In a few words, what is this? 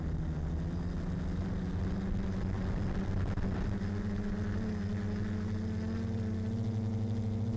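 drone motor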